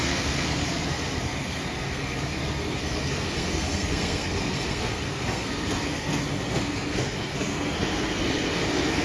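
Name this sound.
diesel train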